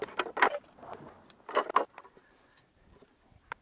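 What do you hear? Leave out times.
Light knocks and clacks of wooden beehive parts being handled and fitted together: scattered sharp taps, with a couple of short clattery runs.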